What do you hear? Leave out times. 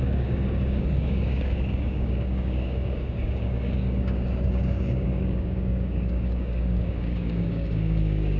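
Mazda MX-5 Cup car's four-cylinder engine running steadily as the car rolls slowly.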